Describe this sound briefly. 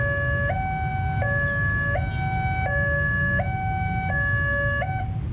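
Railway level-crossing warning siren sounding from the horn loudspeaker on the crossbuck.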